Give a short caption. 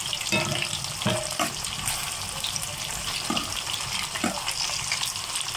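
Meat patties (pârjoale) sizzling and crackling in hot oil in a frying pan, with a fork clicking against the pan as they are turned.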